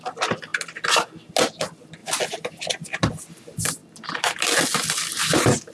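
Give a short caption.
A cardboard trading-card hobby box being torn open and handled in gloved hands: crinkling wrapper, tearing and sharp clicks in irregular bursts.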